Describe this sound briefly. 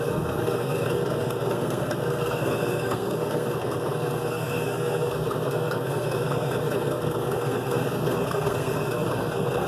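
Drill press running steadily with a sanding drum spinning in its chuck, used to sand the inside of a wooden bowl ring.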